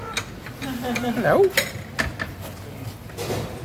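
Scattered sharp clinks and rattles, several over a few seconds, with a short voice-like sound about one and a half seconds in.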